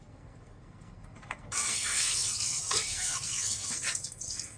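Hot cooking oil in a karahi sizzling loudly as food goes in. The hiss starts suddenly about two seconds in, with a few pops, and tapers off near the end.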